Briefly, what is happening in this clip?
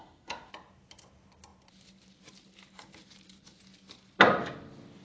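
Small metal clicks and ticks as a screwdriver turns a screw holding a spring-loaded part in a lathe spindle nose.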